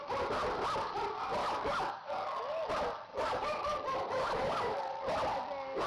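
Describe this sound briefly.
Several kenneled dogs barking and yelping at once.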